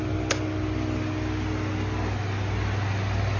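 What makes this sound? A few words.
room hum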